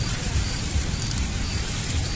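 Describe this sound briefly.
Field ambience.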